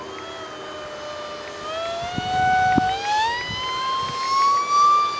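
Micro electric ducted fan from a UMX F-16 whining as the small RC jet flies. The whine drops in pitch at the start, holds low, then climbs back up from about two seconds in as the fan spools up.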